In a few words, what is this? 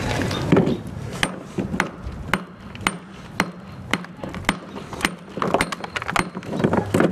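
hammer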